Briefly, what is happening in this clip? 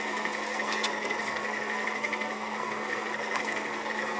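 Car driving on a snow-covered road, heard inside the cabin: a steady engine and road hum with a constant low tone and faint ticks here and there.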